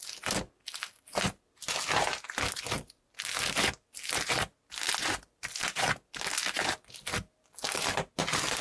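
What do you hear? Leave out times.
A big batch of crunchy, bubbly fluffy slime with foam beads being squished and pressed by hand, crackling and popping in quick, irregular bursts.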